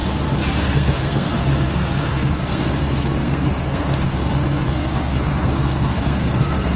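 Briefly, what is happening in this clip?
Beef steaks sizzling on a flat steel teppanyaki griddle, a steady frying hiss. A few sharp metal clinks come from the chef's knife and fork on the hot plate.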